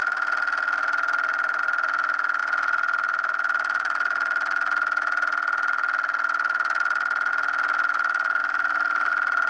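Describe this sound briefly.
Film projector running: a steady mechanical whir with a constant high-pitched whine over hiss and a low hum.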